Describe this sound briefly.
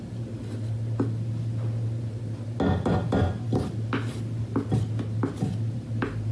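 Metal spoon scooping flour and knocking against a measuring cup and flour canister.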